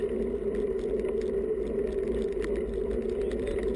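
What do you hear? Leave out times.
Steady riding noise on a bicycle-mounted action camera as a road bike rolls along asphalt at about 15 km/h: a constant rush of wind and road noise with scattered small rattling clicks from the bike and camera mount.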